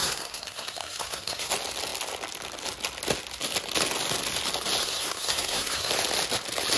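Small plastic bags of diamond-painting drills crinkling and rustling steadily as they are handled and sorted.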